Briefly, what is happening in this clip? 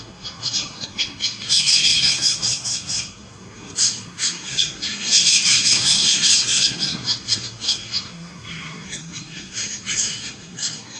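Birds squawking and chattering in repeated bursts of rapid calls.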